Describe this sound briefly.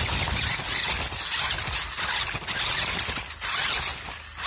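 Onboard sound of an off-road RC truck driving over dirt and rocks: its motor and gearbox whine high as the throttle surges on and off, with tyres crunching over the ground.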